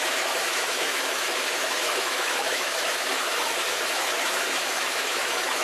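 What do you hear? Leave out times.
Stream of water running steadily in a cave: an even, unbroken rush of flowing water, bright and hissy with little low rumble.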